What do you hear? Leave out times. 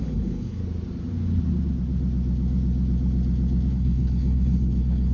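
2007 Jeep Grand Cherokee SRT8's 6.1-litre Hemi V8 breathing through a Borla S-Type cat-back exhaust. It gives a few throttle blips.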